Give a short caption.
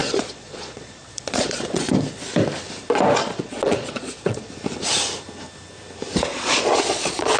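Sunglasses packaging being handled: irregular taps, clicks and rustles of a black box and paper inserts in the hands.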